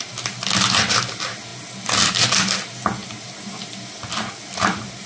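Knife finely chopping Swiss chard stems, a few short runs of quick cuts with brief pauses between them.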